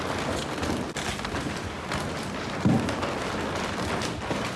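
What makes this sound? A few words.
room tone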